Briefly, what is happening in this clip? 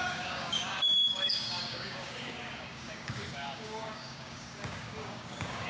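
Basketball being bounced on a hardwood gym floor, with short high-pitched sneaker squeaks and scattered voices of players and onlookers, all echoing in a large hall.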